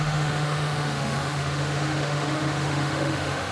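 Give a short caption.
Diesel engine of a Caterpillar log loader running steadily: a low engine hum under a broad rush of noise.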